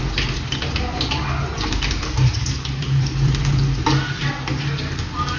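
Metal ladle scraping and tapping against a steel wok as food is stirred: a scatter of light clicks and scrapes over a low steady hum.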